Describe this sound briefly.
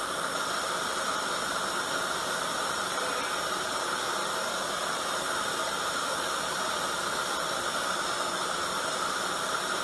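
Homemade oil-fired forge burner running flat out, a steady roar of air and flame blasting from its nozzle.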